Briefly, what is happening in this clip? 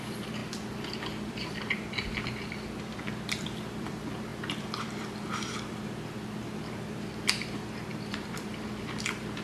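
Biting into and chewing a Subway Philly cheesesteak sandwich close to the microphone: irregular wet mouth clicks and small crunches.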